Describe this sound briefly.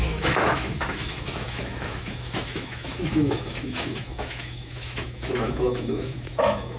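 Steady high insect chirring.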